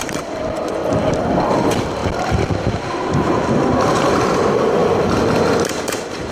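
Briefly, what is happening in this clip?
Airsoft gunfire.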